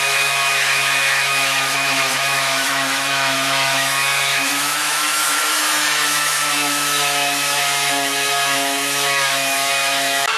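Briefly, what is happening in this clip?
Ryobi cordless sander running steadily at full speed, sanding paint off a wooden boat hull plank.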